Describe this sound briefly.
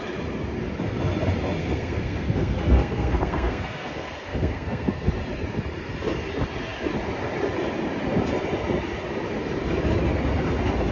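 Long intermodal freight train of container and trailer wagons rolling past close by: a steady rumble and clatter of wheels on rails.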